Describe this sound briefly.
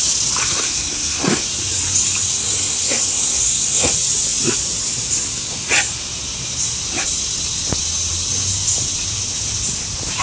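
Great Pyrenees dog eating wet mud.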